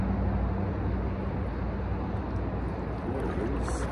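Steady low rumble of wind on the microphone, with a brief rustle near the end.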